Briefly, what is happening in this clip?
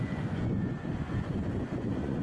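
The four-cylinder turbo diesel of a 2014 Kubota L6060 tractor runs steadily as the tractor is driven around, with a faint whine that rises and falls in pitch.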